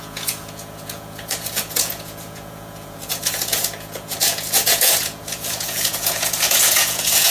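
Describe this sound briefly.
Packaging being unwrapped by hand to get a shipped orchid out: irregular crinkling, rustling and tearing of wrapping.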